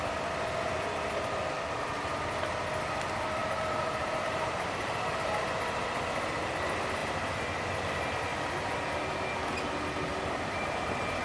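Inboard diesel engine of a wooden abra water taxi running steadily under way, heard from on board: a loud, even rumble with a faint whine that drifts a little in pitch.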